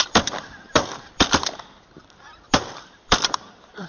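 A ragged volley of shotgun blasts from several hunters firing at geese flying over, about eight shots in three and a half seconds, unevenly spaced, with geese honking between the shots.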